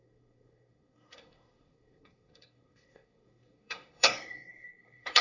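A few light clicks of metal parts being handled, then two sharp metal clanks, each a quick double strike, leaving a high ringing that lingers: the steel impeller shredder blade knocking as it is moved by hand inside the shredder's metal housing.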